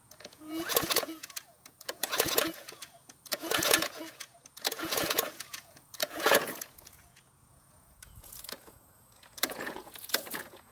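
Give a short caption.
Repeated short tugs on a PowerSmart lawn mower's recoil starter rope, about seven in all, each a brief rasp that stops short because the engine has jammed and will not turn over.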